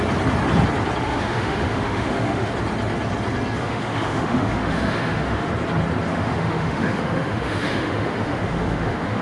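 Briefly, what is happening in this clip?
Steady running of heavy diesel yard vehicles, a container truck and a container forklift.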